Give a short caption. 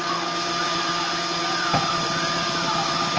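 Home-built 3D printer running a print: its motors whine in shifting pitches over a steady hum and hiss, with a few short ticks.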